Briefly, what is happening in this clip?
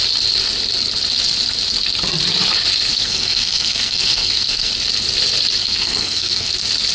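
Bacon strips frying in a cast-iron skillet.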